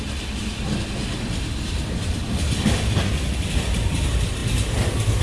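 Vienna U-Bahn U2 metro train pulling into a covered station and slowing along the platform: a low rumble that grows louder as the cars pass.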